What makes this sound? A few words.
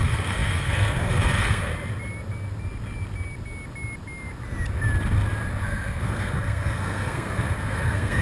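wind noise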